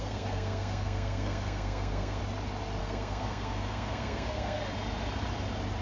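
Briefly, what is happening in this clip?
Komatsu PC75 hydraulic excavator's diesel engine running steadily while it digs and loads soil and broken rubble.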